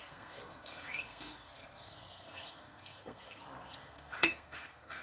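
A perforated steel skimmer scraping and clinking against an aluminium kadai as it lifts a frying malpua out of hot oil, over a light sizzle of the oil. A single sharp metal clink about four seconds in is the loudest sound.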